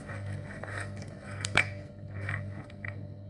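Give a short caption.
Plastic plug-in power adapters and their cables being handled and plugged together on a tiled table: a few sharp clicks and knocks with scraping and rustling, over a steady low hum.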